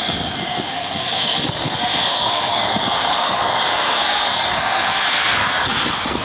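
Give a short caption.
Gulfstream G-IV's Rolls-Royce Tay turbofans running as the jet rolls along the runway.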